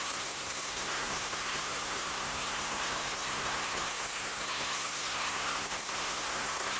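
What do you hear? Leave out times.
Battery-powered RC car driving on asphalt, heard from the camera riding on it: a steady, loud hiss of tyres and drivetrain that holds even throughout.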